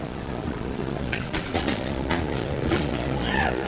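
Steady low rumble of a motor vehicle engine running nearby, with a few faint ticks.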